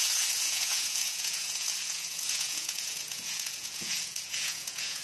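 Ragi adai dough sizzling on a hot oiled griddle as it is pressed flat by hand, with a few faint crackles. The sizzle slowly fades and cuts off abruptly just before the end.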